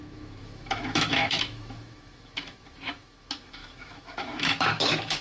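Half-pound coin fed into a coin acceptor, clinking and rattling metallically through the mechanism. There is a cluster of clicks about a second in, a few single ticks after that, and a louder burst of clinks near the end.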